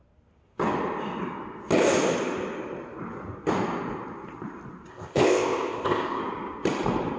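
Tennis ball hit back and forth in a doubles rally: about six sharp racket-and-ball impacts with bounces, starting about half a second in, each ringing out with a long echo in a large indoor tennis hall; the loudest comes about one and a half seconds in.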